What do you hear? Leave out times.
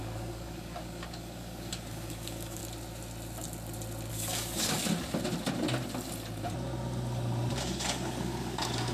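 Diesel engines of a JCB 3DX backhoe loader and tractor running steadily. Loads of earth and stones clatter into the steel tractor trailer in a burst of knocks from about a quarter to half way through.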